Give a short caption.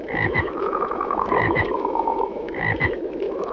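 Frogs croaking in a continuous rough chorus.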